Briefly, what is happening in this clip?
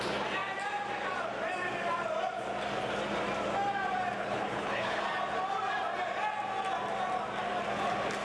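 Speech: voices talking.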